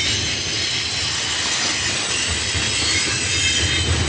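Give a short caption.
Double-stack container train's well cars rolling past, their steel wheels squealing in several thin, high tones over a steady low rumble.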